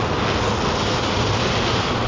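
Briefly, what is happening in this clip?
Honey bees buzzing around an open hive box as bee-covered frames are handled, over a steady outdoor rumble.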